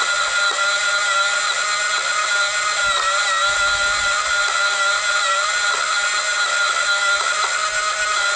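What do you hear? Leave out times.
Electric motor of a DIY 25 mm pipe feeder running steadily, a constant whine with several fixed tones, as it delivers feed from the hopper at about a litre a minute. Faint scattered ticks run through it.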